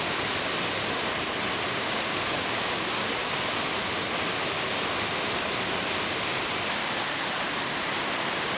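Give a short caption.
Waterfall and stream water rushing: a steady, even hiss with no breaks.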